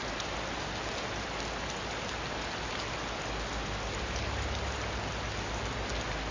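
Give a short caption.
Steady rainfall: a dense, even hiss of drops with many small, sharp drop ticks scattered through it.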